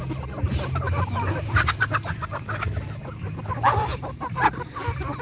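Poultry clucking and calling at feeding time, a flock of Muscovy ducks and chickens crowding around hand-held corn. The short calls are scattered, with the loudest near the end.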